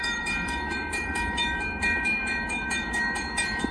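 Railroad grade-crossing warning bell ringing rapidly and steadily, about four strikes a second, with the gates down as a train approaches. A low rumble sits underneath.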